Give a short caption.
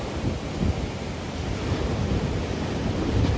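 Rough surf: waves breaking and foaming water washing over a rocky shore in a continuous rush.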